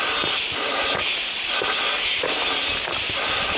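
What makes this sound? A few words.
footsteps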